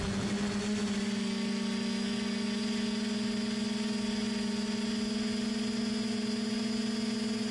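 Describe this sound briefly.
DJI F450 quadcopter's motors and propellers humming steadily at one pitch, heard through the camera mounted on the frame.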